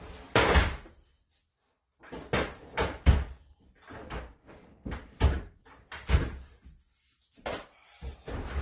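Wooden kitchen base cabinet boxes being shifted and bumped into position by hand: a string of irregular knocks and thuds, about a dozen, the loudest about half a second in.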